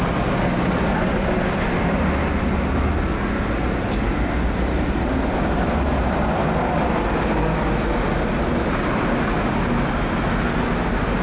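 Steady rumble of city street traffic, loud and continuous with no distinct single events.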